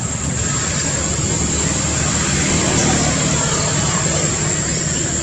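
Steady low engine rumble of a motor vehicle, swelling slightly about halfway through, over a constant high-pitched insect drone.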